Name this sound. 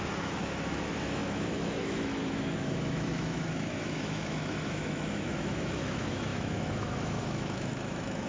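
bus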